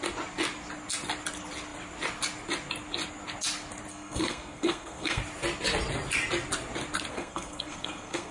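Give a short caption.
Close-up eating sounds of green papaya salad: irregular crunchy chewing and wet mouth sounds, with wooden chopsticks clicking against a ceramic plate and bowl. A faint steady hum runs underneath.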